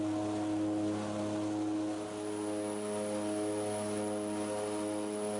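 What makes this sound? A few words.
propeller aircraft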